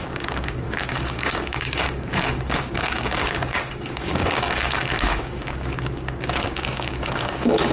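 Small clear plastic bag crinkling and rustling in the hands as it is opened and a small servo motor is unpacked, with irregular crackles and a sharp click about halfway through.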